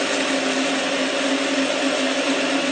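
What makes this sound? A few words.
metal lathe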